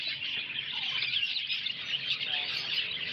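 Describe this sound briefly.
Dense chatter of many caged birds chirping and squawking together.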